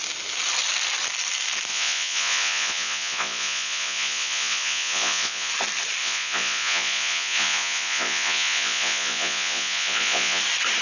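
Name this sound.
frying meat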